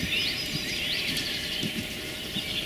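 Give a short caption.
Many songbirds singing at once, a dense chorus of overlapping high chirps and trills from the forest edge, with a faint low rustle underneath.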